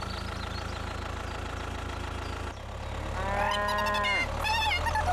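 Tractor engine running with a steady low hum, and a cow mooing once, long and rising then falling, about three and a half seconds in, followed by brief high chirps.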